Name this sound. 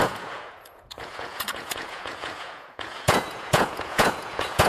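pistol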